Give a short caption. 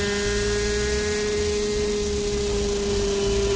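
50cc two-stroke racing motorcycle engine running at high revs at speed, heard on board. It gives a steady, high-pitched whine that holds almost constant.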